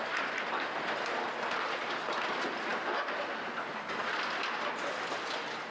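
CAT 340 Next Gen long-front demolition excavator working rubble and scrap: a dense, continuous clatter of crunching debris and metal with many knocks and clanks, and one sharper, louder knock near the end.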